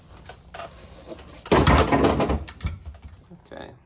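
A heavy engine flywheel, just lifted off an old Subaru engine, being set down with a loud metallic clank and rattling clatter about two seconds in, after some handling noise.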